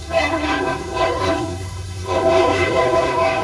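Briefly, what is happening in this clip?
Diesel locomotives rumbling steadily and getting a little louder.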